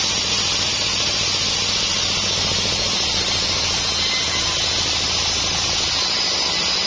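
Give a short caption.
Homemade band sawmill running, its blade cutting lengthwise through a mahogany log: a steady high hiss of the cut over the machine's hum.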